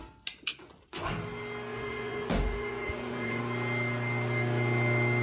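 A few clicks, then about a second and a half in the electric motor and pump of a hydraulic power pack for a cattle squeeze chute start up and run with a steady hum; a single sharp knock about two and a half seconds in.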